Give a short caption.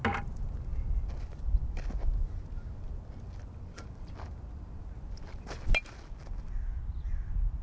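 A low rumbling noise with scattered clicks, knocks and crackle at irregular intervals, and one sharp crack.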